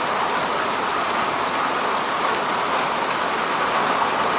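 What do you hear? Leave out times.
Steady rain falling, an even hiss.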